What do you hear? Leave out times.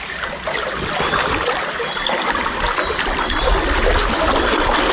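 Fast-flowing river water rushing steadily.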